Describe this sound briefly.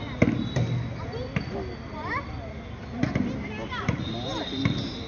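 A basketball bouncing on a hard court.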